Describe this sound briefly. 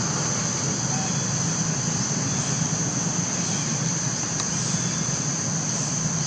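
Steady high-pitched drone of insects, over a low steady background hum.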